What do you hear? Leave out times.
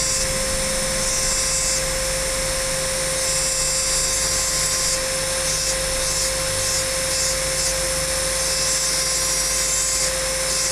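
High-speed rotary engraving drill running with a steady whine, a tiny diamond burr grinding into wet crystal glass, with a scratchy hiss that comes and goes as the burr works the surface.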